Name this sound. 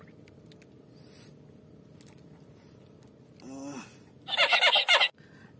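man's voice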